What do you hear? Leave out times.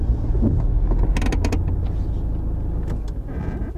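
Steady low rumble of a vehicle's engine and road noise heard from inside the cabin, with a few clicks along the way.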